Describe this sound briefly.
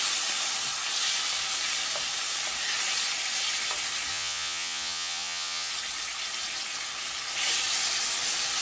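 Marinated chicken thigh pieces sizzling in hot oil in a smoking-hot wok, stirred with a wooden spatula that clicks against the pan now and then. The sizzle slowly fades.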